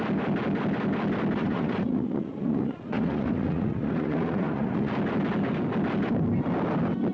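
A warship's anti-aircraft guns firing rapidly and continuously, on an old newsreel soundtrack, with a brief lull about three seconds in.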